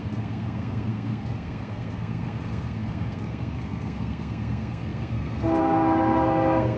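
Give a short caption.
CSX freight train approaching, its low rumble growing steadily louder.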